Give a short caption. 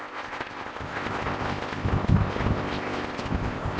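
Steady hiss of falling and rushing water, with occasional low rumbles and a few light ticks.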